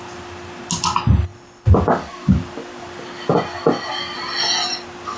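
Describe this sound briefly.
Scattered light clicks and knocks over a video call's microphones.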